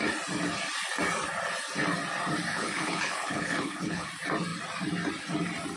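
Metal ladle stirring cowpeas in a kadai, scraping and knocking against the pan a few times over a steady hiss of the wet mix steaming with freshly added water.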